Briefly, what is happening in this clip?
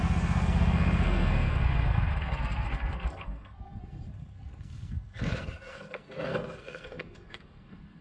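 John Deere 648R zero-turn mower's engine running at a steady speed.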